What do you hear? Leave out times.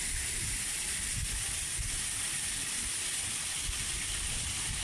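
Mountain stream and small waterfall splashing over rocks: a steady rushing hiss of falling water.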